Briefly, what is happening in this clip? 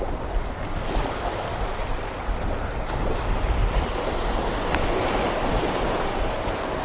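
Small sea waves washing steadily onto a flat sandy shore, with wind rumbling on the microphone.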